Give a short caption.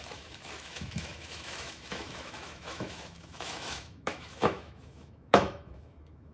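Tissue paper rustling and crinkling as sneakers are handled and lifted out of a cardboard shoebox, with several sharp knocks from handling the shoes and box.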